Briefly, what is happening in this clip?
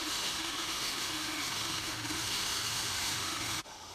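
Yardworks 20-inch manual reel lawnmower being pushed through grass, its spinning reel blades whirring and snipping against the bed knife.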